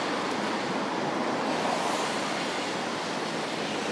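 Steady, even hiss of a rain-soaked street, with no distinct events standing out.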